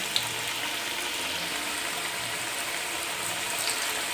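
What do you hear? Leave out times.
Cabbage and gram-flour (besan) koftas deep-frying in hot oil in a kadhai: a steady sizzle with small crackles.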